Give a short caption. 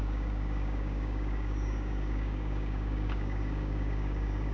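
John Deere 1025R compact tractor's three-cylinder diesel engine running at a steady speed, heard close up as the tractor drives along.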